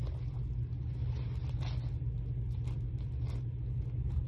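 A steady low hum with a few faint, short clicks and rustles of small things being handled.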